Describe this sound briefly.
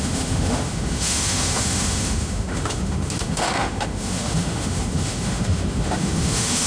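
White plastic bag rustling and crinkling in short bursts as litter is picked up from the rocks and stuffed into it.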